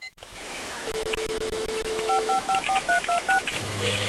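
Telephone dial tone, a steady two-note hum about a second and a half long, followed by seven quick touch-tone key beeps as a number is dialed.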